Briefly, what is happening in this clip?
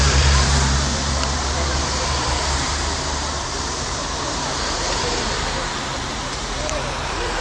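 Cycling race team cars driving past one after another on a wet road: engine noise with a steady hiss of tyres on wet asphalt.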